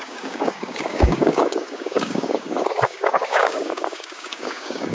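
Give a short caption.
Wind buffeting a handheld phone's microphone, with irregular rustling and footsteps as the person filming walks on sandy ground, and a few low thumps.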